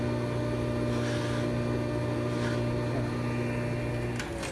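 Bench polishing motor spinning a cloth buffing wheel, giving a ring its final high-gloss polish: a steady hum. About four and a half seconds in there is a click, and the motor's hum falls steadily in pitch as it winds down.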